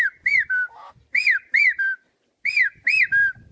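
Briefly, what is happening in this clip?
A man whistling an imitation of the common hawk cuckoo's call.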